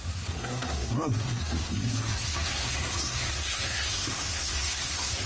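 Cold water pouring from a steel pot of boiled chow mein noodles into a plastic colander and draining through its holes. The splashing becomes steady from about two seconds in, with a faint voice before that.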